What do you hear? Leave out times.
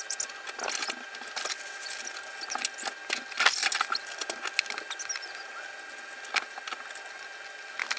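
Soldering work on a circuit board: scattered light clicks and taps, with a few faint high squeaks, over a faint steady high tone.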